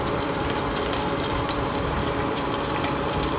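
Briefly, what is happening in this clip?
Diced pork and garlic sizzling steadily in oil in a nonstick pan, with a steady hum underneath.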